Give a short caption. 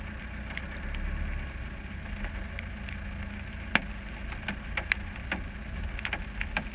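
Land Rover Discovery 300 Tdi's 2.5-litre four-cylinder turbodiesel running as the truck drives through mud, heard from a camera mounted outside the body.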